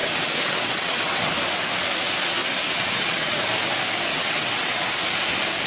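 Steady loud hissing and sizzling from a hot steel teppanyaki grill plate as it flares up in tall flames, burning the plate clean to sterilise it.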